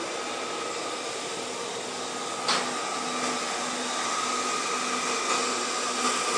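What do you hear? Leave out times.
Steady whir of equipment-room cooling fans and air conditioning, with a few fixed humming tones under the noise.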